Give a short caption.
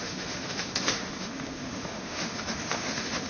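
A litter of young puppies nursing and squirming on paper-covered bedding: soft rustling and crinkling with scattered small clicks.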